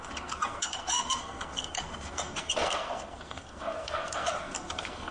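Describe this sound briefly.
Ratchet wrench clicking in irregular runs as a spark plug is unscrewed from the engine through a socket on a long extension, with a few short scraping rasps.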